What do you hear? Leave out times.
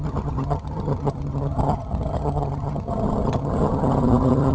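Porsche Cayman R's 3.4-litre flat-six engine at speed on track, heard from inside the cabin, its revs rising and falling through corners and straights, with a few brief dips in the note.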